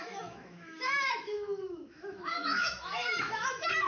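Young children's voices as they play: high-pitched calls and chatter from several kids, some with pitch that slides up and down.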